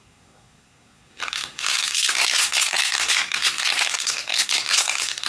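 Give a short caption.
Crinkly blind-bag packaging being handled and crumpled by hand.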